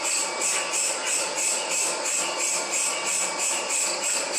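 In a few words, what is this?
cricket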